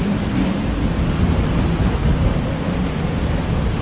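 A steady low rumbling noise that brightens into a brief whoosh at the very end.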